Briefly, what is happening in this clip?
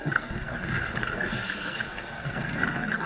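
Scuba breathing heard underwater.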